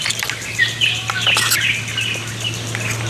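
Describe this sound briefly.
Small birds chirping in short bursts of trills, over a steady low hum.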